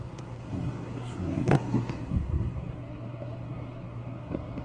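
A steady low machine hum, with a few sharp clicks and one louder knock a little over a second in.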